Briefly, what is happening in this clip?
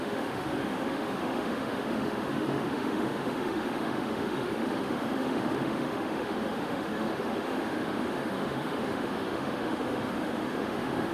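Steady even hiss with a faint low hum underneath, with no distinct events.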